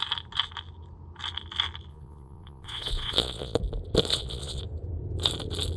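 Underwater, groups of sharp clicks from a Megabass Vision 110+1 jerkbait's rattling internal weights as it is jerked and paused, over a steady low hum.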